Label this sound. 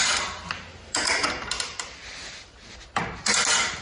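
wrench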